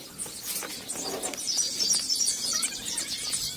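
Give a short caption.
Small birds chirping and twittering, faint and continuous.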